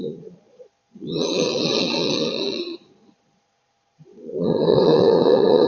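A woman's slow, deep breathing: two long breaths of about two seconds each, a second or so apart, the second louder.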